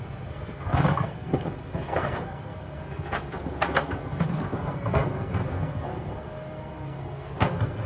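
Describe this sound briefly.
Kobelco excavator's diesel engine running steadily under load, with repeated sharp clanks and scrapes of the steel bucket against rock as it digs and shifts boulders.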